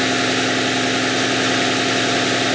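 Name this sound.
car engine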